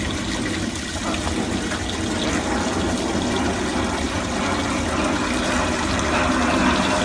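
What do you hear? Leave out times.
Water running and splashing from a hose jet spraying onto a flooded wooden deck.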